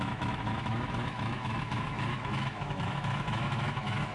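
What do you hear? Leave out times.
Straight-piped snowmobile engine running loud and steady with no muffler: a 1996 Arctic Cat Jag 440's fan-cooled two-stroke twin exhausting through a bare pipe.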